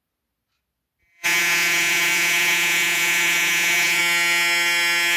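Braun Series 5 electric foil shaver running after its rechargeable battery has been replaced, its motor giving a steady, even buzz that starts suddenly about one and a half seconds in.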